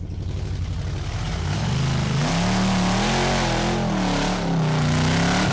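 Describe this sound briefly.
Off-road truck's engine revving hard under load as it claws up a muddy hill.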